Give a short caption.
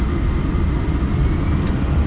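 Steady low rumbling noise of an Airbus A321 flight deck in flight, airflow and engine noise with no clear events.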